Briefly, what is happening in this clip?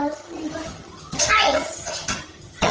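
Kitchen clatter: a scattering of sharp knocks and clinks of a knife, cutting board and metal tins on a wooden counter.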